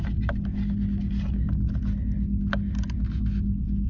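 Sharp metal clicks and light scraping from a hand driver turning out a Torx screw in the license-plate bracket, about a dozen scattered clicks. Under them runs a steady low hum.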